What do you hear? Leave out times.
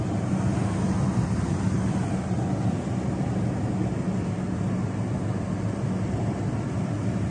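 Car cabin noise at highway speed: a steady drone of engine, tyres and wind heard from inside the car.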